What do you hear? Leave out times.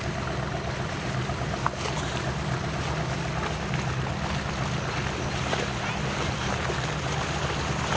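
Boat engines running with a steady low drone.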